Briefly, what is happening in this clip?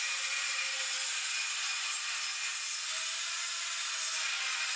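Handheld electric circular saw starting suddenly and ripping a long, steady cut through plywood.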